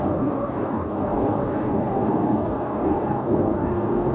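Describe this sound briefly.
Jet airliner engine noise.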